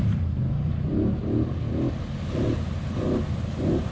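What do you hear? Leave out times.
ATV engine running under load through deep water, with water splashing and two quick revs up and down.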